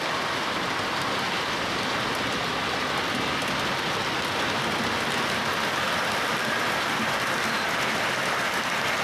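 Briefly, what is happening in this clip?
OO scale model trains running on the layout's track: a steady rush of wheels on rail.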